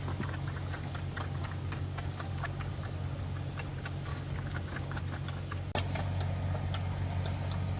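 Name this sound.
motor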